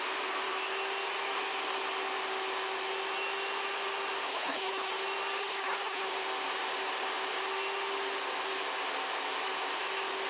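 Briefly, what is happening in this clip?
Vacuum cleaner running steadily: an even rush of air with a constant motor whine, its brush nozzle being drawn over a cat's fur.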